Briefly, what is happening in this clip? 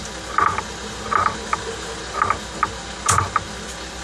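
Sewer inspection camera's push cable being fed into the line.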